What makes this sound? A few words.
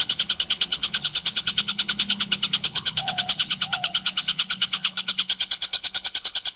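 dollarbird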